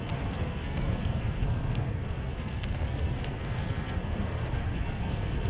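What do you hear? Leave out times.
Steady wind noise on the microphone of a bicycle moving at about 16 mph, a constant low rushing, mixed with the tyres rolling on coarse asphalt.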